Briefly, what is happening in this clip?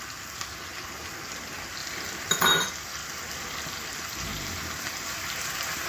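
Sliced peppers, onions and carrots sizzling steadily in hot oil in a non-stick wok, the sizzle growing gradually louder. A few sharp clicks and knocks cut through it.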